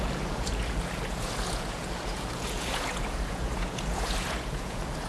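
Steady wind rumbling on the microphone over a faint wash of sea water along the shore.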